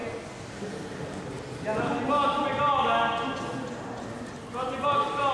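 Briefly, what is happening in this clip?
Men's voices talking and calling out in bursts in a large sports hall.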